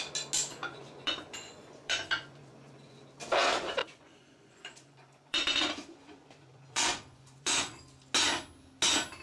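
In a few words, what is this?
hammer on anvil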